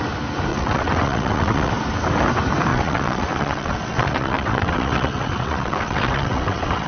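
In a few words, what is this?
boat engine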